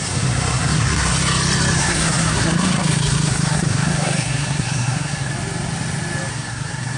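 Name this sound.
vehicle engine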